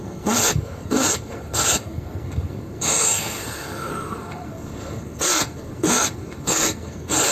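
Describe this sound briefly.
A person doing a breathing exercise.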